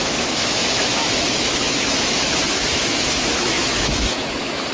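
Small waves washing over a shallow sandy beach, a steady rush, with wind on the microphone. A low thump about four seconds in, after which the sound turns duller.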